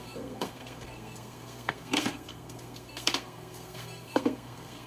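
A few short clicks, knocks and rustles from handling a cat and small medical items on a steel exam table, the loudest about two seconds in and again near the end, over a steady low hum.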